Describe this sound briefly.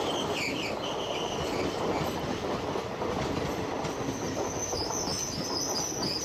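ICF passenger coaches of an express train rolling past on a sharp curve: a steady rumble with the clickety-clack of wheels over rail joints.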